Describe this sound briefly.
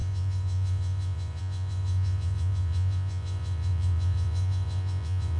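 Diesel locomotive's multi-chime air horn blowing four blasts for a grade crossing, the last the longest, over a steady low rumble.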